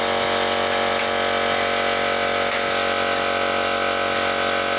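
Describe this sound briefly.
Pneumatic drive of a Pneumobil compressed-air vehicle running steadily on a test stand: a whine of several tones over a steady hiss.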